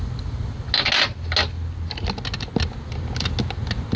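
A loud brief clatter of hard objects about a second in, then a run of irregular sharp clicks and taps, like tools and parts being handled in a car's engine bay.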